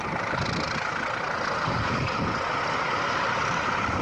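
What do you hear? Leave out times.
Diesel locomotive hauling a train of tank wagons approaching and drawing alongside.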